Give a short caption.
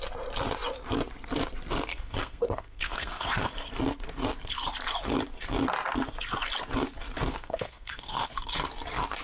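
Small hard ice cubes being bitten and chewed, a rapid run of sharp crunches and cracks that keeps on without pause.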